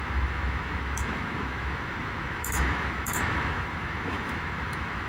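A handful of faint computer mouse clicks, spread out over near-silent room tone.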